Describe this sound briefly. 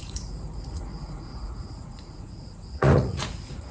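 Thick gravy poured from a small glass bowl over a plate of chicken, heard as faint wet drips and small clicks.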